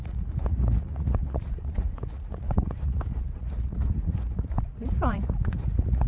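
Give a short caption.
Horse's hooves striking a sandy dirt trail in a steady, continuous run of hoofbeats, over a heavy low rumble.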